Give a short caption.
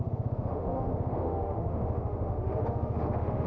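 Motorcycle engine running steadily while riding, mixed with wind noise on the microphone.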